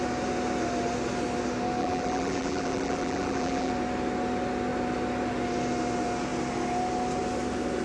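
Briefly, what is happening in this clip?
Asphalt paver running steadily while laying asphalt: an engine drone with a steady whine over it.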